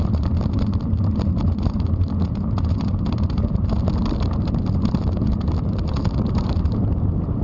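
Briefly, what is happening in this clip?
Steady low rumble of a mountain bike's tyres rolling over a gravel dirt road, with wind and vibration on the camera's microphone.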